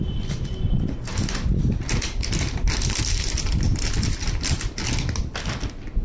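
Crinkling and crackling of a plastic anti-static bag being handled, a quick run of crackles that is loudest in the middle and thins out near the end.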